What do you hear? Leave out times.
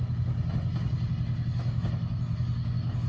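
Pair of Class 68 diesel locomotives with Caterpillar V16 engines running as they approach and pass close by.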